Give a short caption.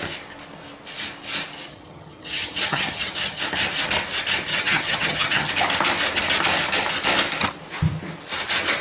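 Bow drill in use: a pine spindle, spun back and forth by a shoelace bow, grinding into a pine fireboard with a fast rasping friction sound. It comes in several bouts with short pauses.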